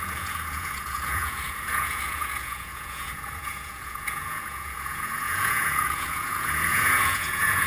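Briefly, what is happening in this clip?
Snowmobile engine running steadily under way through deep snow, heard from on board the sled.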